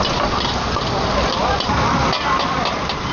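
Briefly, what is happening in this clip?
A metal ladle stirring, scraping and tapping in a steel wok.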